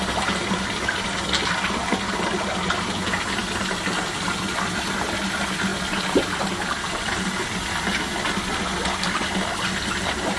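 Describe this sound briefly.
Steady rush of running water into a fish pond, with a low steady hum underneath.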